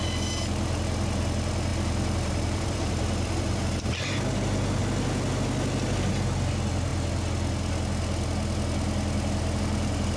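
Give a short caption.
Lincoln SA-200 engine-driven welder running steadily while its exciter armature's commutator is polished with sandpaper on a stick.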